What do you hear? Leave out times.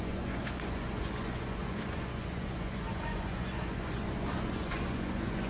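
Insects chirring steadily in the surrounding garden, a faint continuous high-pitched drone.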